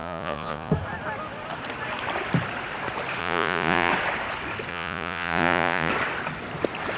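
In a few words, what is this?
water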